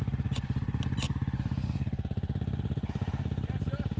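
Motorcycle engine idling with an even, rapid pulse, and two short sharp clicks about half a second and a second and a quarter in.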